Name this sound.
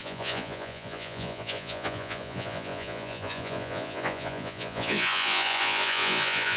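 cooking pot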